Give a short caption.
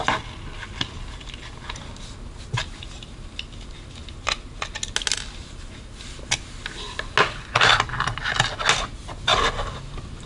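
Small screwdriver and gloved hands working a die-cast toy car free of its screwed-on black plastic display base: scattered light clicks and taps of plastic and small screws.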